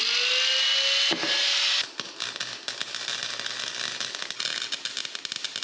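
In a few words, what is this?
welder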